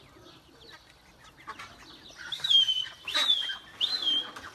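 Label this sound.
bird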